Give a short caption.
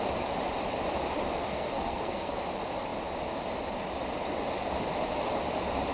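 Mountain stream running over rocks and a small cascade into a pool: a steady rushing of water.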